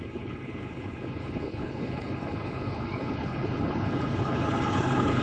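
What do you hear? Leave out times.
Diesel freight locomotives approach.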